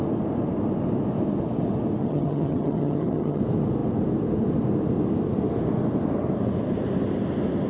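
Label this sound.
balloon burner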